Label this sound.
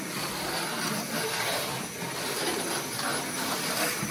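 vacuum cleaner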